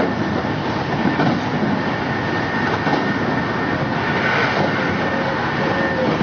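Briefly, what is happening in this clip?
Sanyo 5000-series electric train running at speed, heard from inside the passenger car. There is a steady rumble of wheels on rail, with occasional clicks and a faint steady whine over it.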